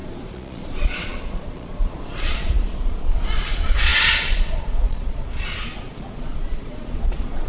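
A dog barking four times, a second or two apart, the third bark the loudest, over a steady low rumble of traffic.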